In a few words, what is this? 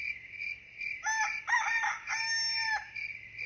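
rooster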